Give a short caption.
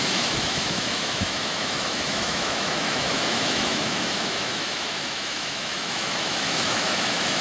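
Small lake waves breaking and washing onto the beach, with wind buffeting the microphone. The wash swells louder and eases off a few times.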